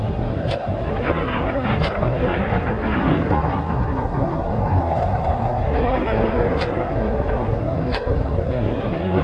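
Tornado wind: a loud, constant rush with a deep rumble underneath and a howling tone that drifts slowly up and down in pitch. A few brief sharp clicks stand out, about four in all.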